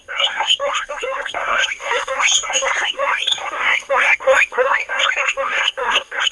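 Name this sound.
animal calls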